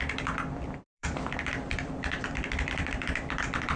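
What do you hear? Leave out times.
Typing on a computer keyboard.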